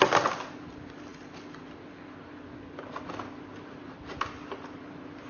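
Clear plastic bag crinkling as it is opened and handled for about half a second, then small drone parts handled over a plastic packing tray with a few light clicks, the sharpest about four and a half seconds in.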